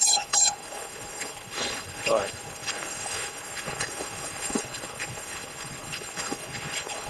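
VIFLY Finder Mini drone-finder buzzer, switched on by hand, giving a rapid string of short beeps, about four a second. It cuts off about half a second in.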